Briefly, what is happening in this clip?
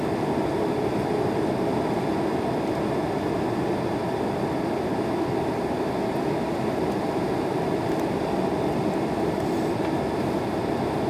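Steady cabin noise of a jet airliner on its landing approach: engine and airflow noise heard from a window seat over the wing.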